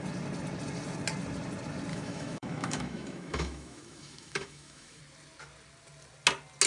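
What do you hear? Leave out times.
Food simmering in an enamel saucepan while it is stirred with a wooden spoon, over a steady hum.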